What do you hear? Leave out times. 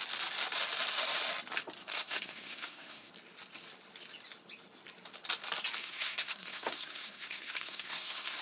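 Plastic bags of Lego pieces crinkling and rustling as they are handled, in bouts, with now and then a light click.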